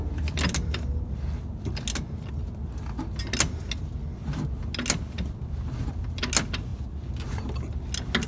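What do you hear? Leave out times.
Irregular metallic clicks and clinks from a ratchet and socket on the crankshaft pulley bolt and a screwdriver against metal, as the engine is turned over by hand and the stretch-fit accessory belt is pried off the vacuum pump pulley.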